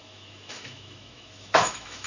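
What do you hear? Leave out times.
Plastic ball-track cat toy clattering and rattling as a kitten paws at it and knocks the ball around the track.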